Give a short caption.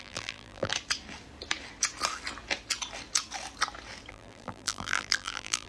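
Close-up eating sounds of small shelled seafood taken from a jar of brine: chewing and crunching with many small wet clicks, and a few louder bursts now and then.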